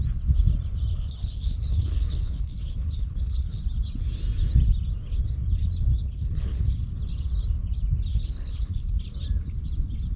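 Steady, uneven low rumble of wind on the microphone, with birds chirping over it.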